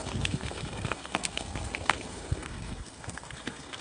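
Irregular crunching and clicking of loose gravel under a moving electric bike's tyres and the paws of malamutes running on the gravel track, growing quieter toward the end.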